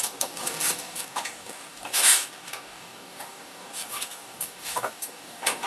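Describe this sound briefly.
Irregular clicks, knocks and rustling scrapes of a PDP-11/34A's cabinet being handled and turned on its side to get at its lower cover.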